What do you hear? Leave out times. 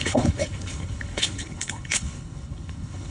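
An American alligator biting down on a smartphone, its jaws cracking and crunching the phone in sharp, irregular snaps.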